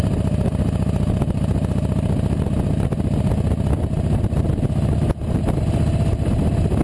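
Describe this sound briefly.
Kawasaki Vulcan 1700 Voyager's V-twin engine running steadily at cruising speed on the road, with a steady low drone and a faint whine above it.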